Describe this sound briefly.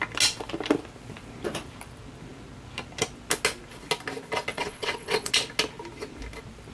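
Handling clicks and taps as a base plate is fitted to the underside of a gumball machine and a small screw is turned into it with a screwdriver, with a few louder knocks of the machine being moved.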